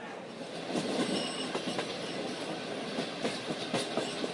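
Passenger train running on the track, its wheels clattering over rail joints with irregular clicks and knocks, heard from an open coach doorway; the clatter gets louder about a second in.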